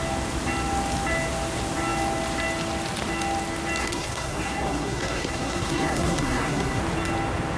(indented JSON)
{
  "title": "Magdalenski park, Maribor, Slovenia - feeding time",
  "date": "2012-08-26 11:55:00",
  "description": "pigeons rummaging for food amongst the dead leaves in a small park surrounded by city traffic. they flew off in a group as the noon bells rang - i guess lunch break was over.",
  "latitude": "46.55",
  "longitude": "15.65",
  "altitude": "279",
  "timezone": "Europe/Ljubljana"
}